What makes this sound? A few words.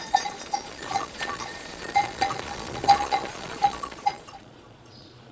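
sheep bell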